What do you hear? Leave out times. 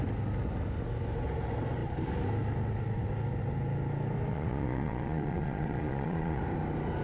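Ducati 1299 Panigale's 1285 cc Superquadro L-twin running on the move as the bike slows from highway speed to a crawl. The engine note falls in pitch as road speed drops, over a steady rush of wind and road noise.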